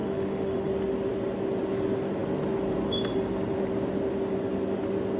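Steady machine hum of room electrical equipment, one constant tone over a low background noise. A few faint, sharp clicks are spread through it, with one brief high chirp about three seconds in.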